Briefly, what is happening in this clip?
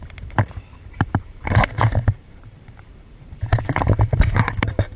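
Rustling and knocking close to the microphone in three short bursts, with a faint low hum between them: handling and movement noise as a person moves right beside the camera.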